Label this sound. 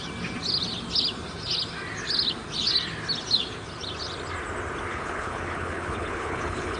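train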